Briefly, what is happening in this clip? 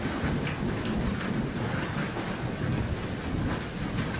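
Heavy hail falling on wet ground: a dense, steady clatter of many small impacts over a rain-like hiss.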